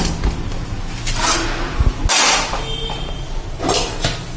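A stainless steel plate handled and set down with one sharp knock about two seconds in, with fainter knocks and cloth rustles around it.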